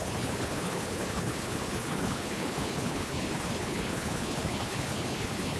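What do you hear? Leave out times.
Steady rushing of a river in flood, swollen with rain and snowmelt, its whitewater rapids running over the banks.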